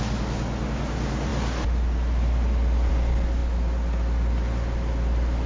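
Lobster boat's engine running steadily underway, a loud low drone, with wind and rushing water over the hull. About two seconds in, the wind and water hiss falls back and the engine drone gets louder.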